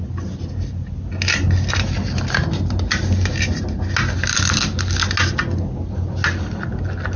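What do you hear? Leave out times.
Small hard plastic toy pieces handled close up: scattered sharp clicks and short scrapes.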